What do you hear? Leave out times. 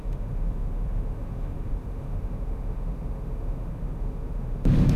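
Steady low rumble of a truck's engine and road noise heard from inside the cab on a dashcam.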